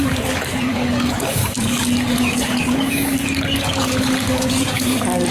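River water lapping and trickling, as against a small boat's hull, with a faint low hum coming and going underneath.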